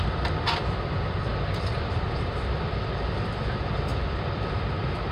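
Amtrak passenger train running at speed, heard from inside the car: a steady low rumble with a rushing noise over it, and a few light clicks.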